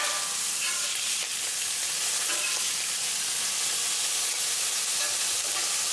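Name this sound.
frying food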